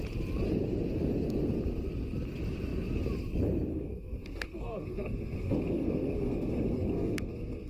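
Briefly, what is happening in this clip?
Downhill mountain bike ridden fast over a dirt trail, heard through an action camera's microphone: a heavy rush of wind on the mic and tyre rumble, with sharp clicks and rattles from the bike over bumps.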